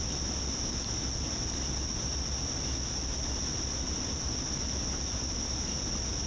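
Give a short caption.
Steady, high-pitched chorus of insects, one unbroken drone, over a faint low rumble.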